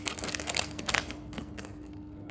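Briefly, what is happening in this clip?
Clear plastic jewellery pouches crinkling and rustling in a rapid, irregular run as they are handled and pulled open by hand.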